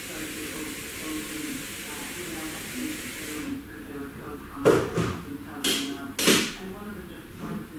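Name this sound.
water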